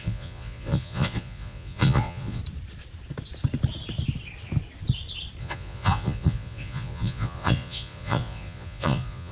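Irregular knocks and sharp clicks of metal parts as a two-stroke chainsaw's finned cylinder is worked down over the piston onto the crankcase, the sharpest about two, six and nine seconds in.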